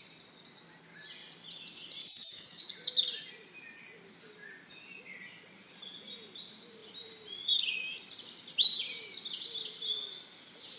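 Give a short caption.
Several small birds chirping and twittering.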